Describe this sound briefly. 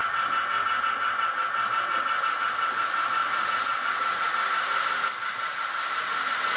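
Model locomotive sound decoder playing a running-engine sound through its small onboard speaker.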